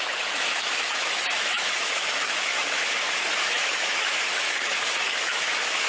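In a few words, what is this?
stream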